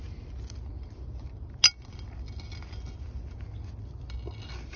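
A digging tool clinking sharply once against buried glass, about two seconds in, among a few fainter ticks of digging in the dump soil.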